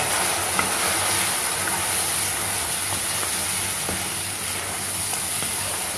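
Besan and yogurt batter sizzling steadily in a hot pan of oil and fried onions, stirred with a wooden spatula that now and then gives a faint scrape or tap on the pan.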